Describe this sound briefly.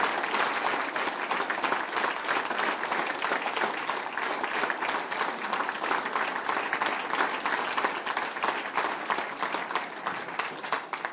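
Audience applauding, many hands clapping at once.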